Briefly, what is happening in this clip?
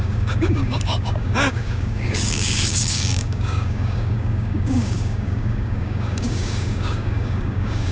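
Steady low drone of the boat's motor running, under repeated short rustles and scattered creaks and clicks as rain gear and the bent fishing rod are handled while a heavy sturgeon is played.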